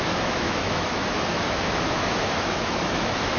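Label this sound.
waterfall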